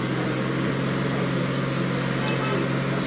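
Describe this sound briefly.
A heavy goods truck's diesel engine running under load in a steady drone as the truck pulls through deep mud.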